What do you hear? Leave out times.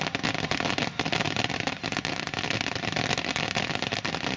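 Starmine rapid-fire fireworks: a dense, unbroken barrage of bangs and crackling pops from many gold bursts going off together.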